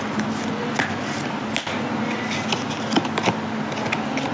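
Tarot cards being handled as a card is drawn from the deck and turned over: two sharp clicks about a second in and under a second apart, then a few faint card ticks and rustles.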